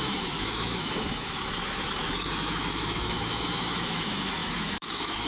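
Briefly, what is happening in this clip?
Kubota tractor's diesel engine labouring through deep paddy mud, its pitch rising and falling again several times as the driver works the throttle.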